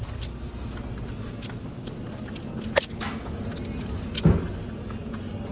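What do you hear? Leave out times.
Scattered light metallic clinks and jingles, like keys jangling, with a few sharper knocks.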